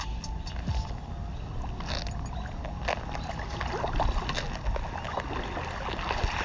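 Water splashing and sloshing as an angler wades through a shallow river, with short sharp splashes that come thicker in the second half.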